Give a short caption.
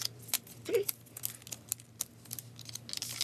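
Clear plastic packaging crinkling and rustling, with scattered sharp clicks, as a nail stamping plate is worked out of its plastic sleeve and card backing.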